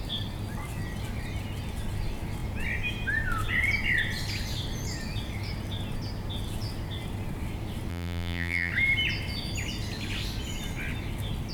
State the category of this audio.
Soundscapes > Nature